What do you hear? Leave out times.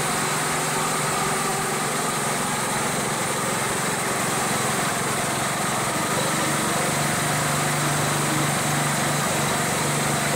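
Small single-cylinder lawnmower engine mounted on an outboard motor leg, running steadily and very loud, with its propeller churning water in a test barrel.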